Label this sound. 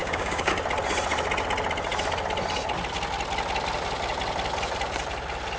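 tractor engine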